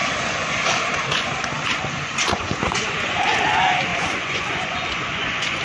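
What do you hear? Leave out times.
Outdoor street ambience on a nearly empty city road: a steady noise haze with scattered clicks.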